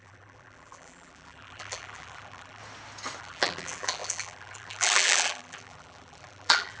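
Metal clanking and clinking: a steel intake manifold being positioned in a hydraulic shop press. Scattered single knocks, with a longer clatter about five seconds in.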